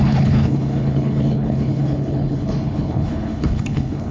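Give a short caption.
Boat motor running steadily.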